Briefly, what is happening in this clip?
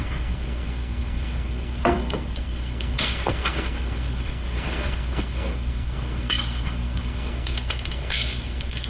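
Scattered metallic clinks and clicks of hand tools on the stock Jeep JK brake caliper as the brake line's banjo bolt is undone, over a steady low hum.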